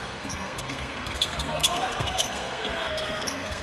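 Basketball game ambience in a gym: a steady crowd murmur with faint distant voices, broken by short sneaker squeaks and ball bounces from play on the court.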